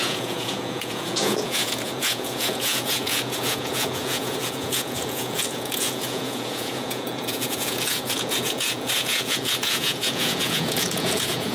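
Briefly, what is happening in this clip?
A kitchen knife cuts through fruit on a cutting board. The blade makes a continuous scraping, sawing sound of rapid strokes.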